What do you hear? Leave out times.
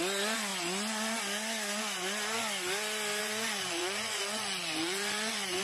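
Stihl MS 361 two-stroke chainsaw cutting wood under load.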